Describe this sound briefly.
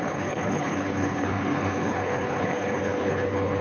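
York YCIV air-cooled screw chiller running with its system 1 screw compressor on: a loud, steady machine drone with several steady pitched hums.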